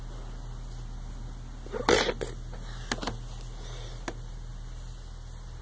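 Sharp plastic clicks and knocks from toy blasters being handled, in a loud clatter about two seconds in, followed by a few single lighter clicks over the next two seconds.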